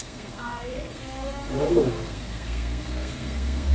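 A short stretch of faint, indistinct speech in the middle, over a steady low electrical hum.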